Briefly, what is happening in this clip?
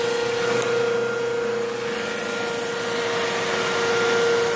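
Pacer 12UE upright vacuum cleaner switched on.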